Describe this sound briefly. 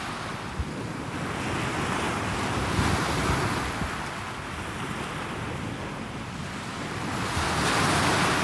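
Small waves breaking and washing up a sandy beach.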